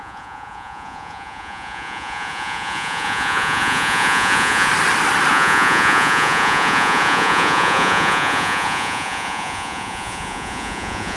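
A bunch of road bikes passing close by: a whoosh of tyres and freewheels that builds, peaks and fades away, then swells again near the end as more riders pass.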